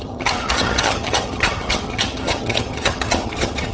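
A tarot deck being shuffled by hand: a steady run of soft, crisp card flicks, about five a second.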